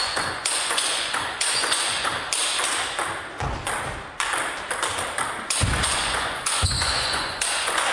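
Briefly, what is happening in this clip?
Table tennis rally.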